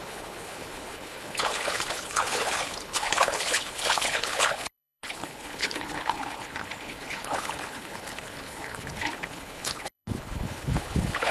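Water splashing and trickling in uneven bursts as a mesh net trap is handled in shallow water, with lighter scraping and clicking after a brief dropout in the sound about five seconds in.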